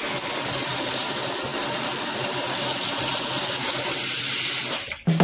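Kitchen tap running steadily into a bowl of diced potatoes held in a stainless steel sink, the water splashing as the potatoes are rinsed; the flow cuts off suddenly about five seconds in.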